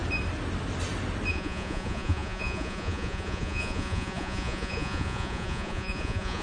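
High-frequency induction heating machine running, a steady electrical hum with a hiss, while a bar sits in its water-cooled work coil. A short high beep repeats about once a second.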